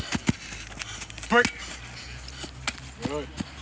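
A few quick, sharp taps of an athlete's feet on artificial turf as he backpedals and plants to break, under shouted drill commands.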